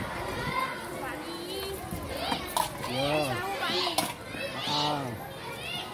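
Schoolchildren's voices calling and chattering over one another in high, rising-and-falling tones, with a lower voice among them. Two sharp clicks come near the middle.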